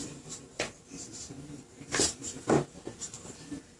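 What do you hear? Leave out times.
Kittens scuffling in and around a cardboard box on a hardwood floor: an irregular run of claw scratches, scrapes and soft knocks of paws against the cardboard and wood.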